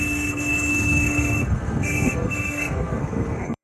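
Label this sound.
vehicle horn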